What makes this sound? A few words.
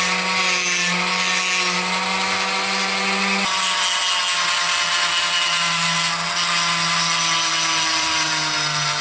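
rotary tool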